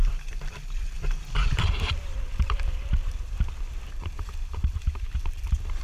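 Skis sliding through snow, with a louder scraping swish about one and a half seconds in and scattered sharp knocks throughout. A low wind rumble sits on the microphone.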